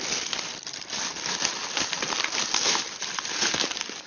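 A small packaging bag being opened and handled by hand: a dense run of quick crackles.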